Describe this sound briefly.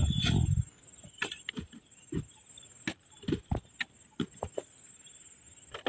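Machete chopping cassava.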